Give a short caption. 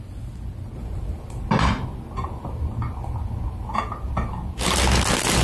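A few sharp clicks.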